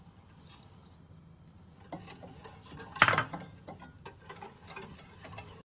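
Sugar poured into a saucepan of water with a soft hiss, then a wire whisk stirring and clicking against the sides of the metal saucepan, with the loudest knock a little after three seconds in. The sound cuts off suddenly just before the end.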